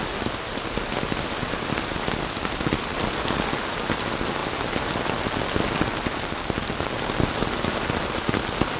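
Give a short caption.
Heavy rain pouring steadily onto a lawn, a paved path and tropical plants: a dense, even hiss of rain scattered with the ticks of individual drops.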